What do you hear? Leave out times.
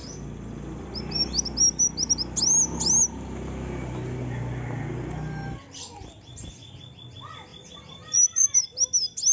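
Female kolibri wulung sunbird calling.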